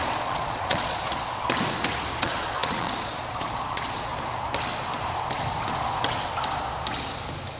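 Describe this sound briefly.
Skipping rope striking a hardwood floor in a steady run of taps, with the rope swishing through the air between strikes.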